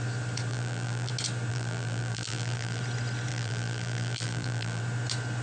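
A few faint, scattered clicks and scrapes from a small drill bit being turned by hand in a Bic lighter's plastic top, over a steady low hum.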